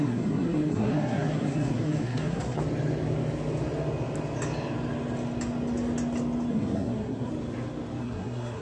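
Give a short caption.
Wire shopping cart rolling along a hard store floor.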